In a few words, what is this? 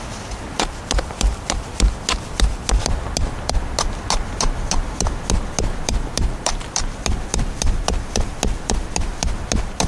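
knife scraping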